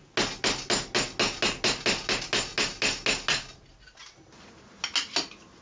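A hammer rapidly tapping a screwdriver wedged beside the bottom die of a hydraulic hole punch, steel on steel, to drive the tight die out: about five sharp strikes a second for some three and a half seconds, then a few single knocks near the end.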